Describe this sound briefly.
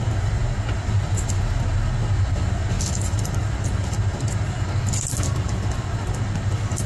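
Boiled quail eggshells cracking and being picked off by fingers: scattered small crackles and clicks, over a steady low rumble.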